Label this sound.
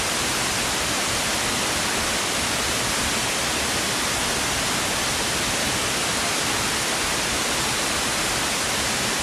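stream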